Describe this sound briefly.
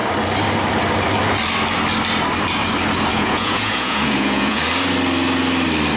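Kubota diesel engine running on a test stand, revved up and let back down by hand at the throttle several times between stretches of idle.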